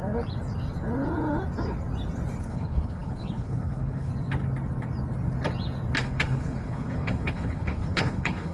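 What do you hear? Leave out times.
Backyard hens making a few soft, wavering clucks and trills, with many irregular sharp taps and a steady low rumble underneath.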